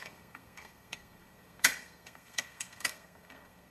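Small plastic clicks and knocks as a CD is pressed onto the spindle of a ThinkPad laptop's slide-out optical drive tray and the tray is pushed shut. There are about seven sharp, separate clicks, the loudest a little under two seconds in.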